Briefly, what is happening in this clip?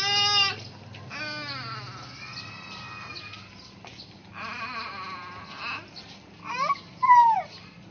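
A toddler's high-pitched vocalizing: a string of drawn-out, wavering calls and squeals.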